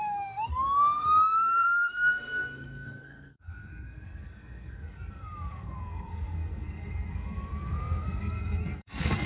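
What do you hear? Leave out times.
Emergency vehicle siren wailing.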